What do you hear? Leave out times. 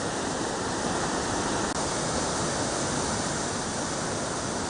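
Muddy floodwater of the Budameru canal rushing through a breach in its embankment.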